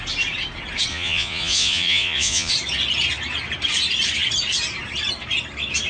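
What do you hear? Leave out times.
A flock of budgerigars chattering continuously, a dense mix of warbling and many short, sharp calls.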